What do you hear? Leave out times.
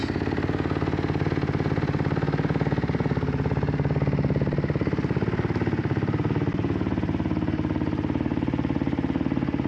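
A 2020 Kawasaki KX250F dirt bike's single-cylinder four-stroke engine running steadily.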